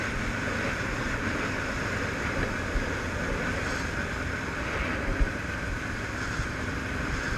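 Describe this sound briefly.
Honda CBF500's parallel-twin engine running steadily as the motorcycle is ridden, with road and wind noise on a helmet-mounted camera and a few brief knocks.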